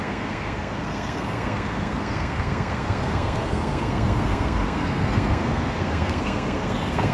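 Steady, low rumbling outdoor noise of the kind heard near traffic. It grows a little louder about halfway through.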